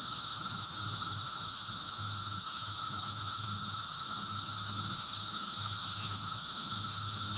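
Steady high-pitched hiss with a faint low hum underneath, unchanging throughout.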